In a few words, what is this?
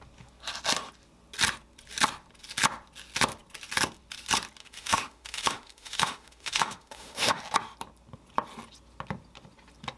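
knife chopping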